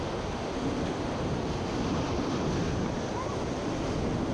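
Whitewater rapids rushing loudly around a raft as it runs through them, with spray washing over the bow. A steady, dense noise.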